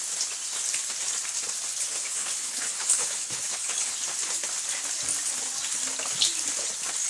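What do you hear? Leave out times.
Rain falling onto the surface of a koi pond: a steady hiss with many small, irregular ticks of drops hitting the water.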